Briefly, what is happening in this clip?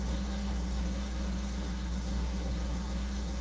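Steady electrical mains hum, a low buzz with a ladder of evenly spaced overtones, with no other sound over it.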